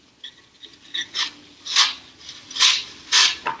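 Apple quarter slid down the slicing blade of a metal box grater: about five short scraping strokes, roughly half a second apart, starting about a second in.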